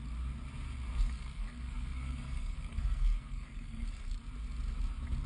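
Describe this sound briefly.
Suzuki Vitara 4x4 driving slowly over a rough, rutted off-road track: a low engine and drivetrain rumble that swells and eases as it crawls along.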